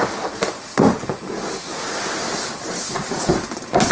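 Books being handled: a sharp knock about a second in, soft rustling, and another light knock near the end.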